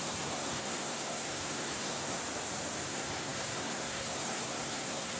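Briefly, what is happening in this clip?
Whitewater rapids and a small waterfall rushing over rock slabs and boulders: a steady, loud, dense hiss of falling water, shifting slightly in tone a few times.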